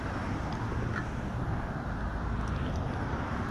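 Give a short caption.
Steady wind rumble on a GoPro action camera's microphone outdoors, an even low noise that holds level throughout, with a few faint ticks.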